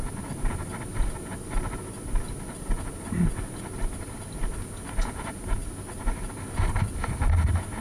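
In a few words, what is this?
footsteps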